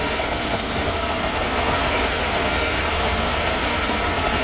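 Handheld MAPP gas torch burning with a steady hiss of flame, heating the spine of a steel knife blade for differential tempering.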